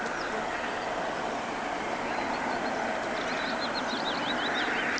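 Outdoor waterside ambience: small birds chirping and twittering in quick high notes, in a cluster near the start and again from about two and a half seconds in, over a steady faint hum.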